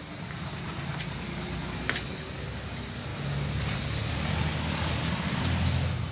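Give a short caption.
Plastic sheeting over sacks rustling and crinkling, with scattered sharp clicks.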